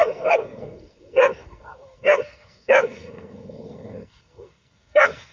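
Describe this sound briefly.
Dog barking in short, repeated barks.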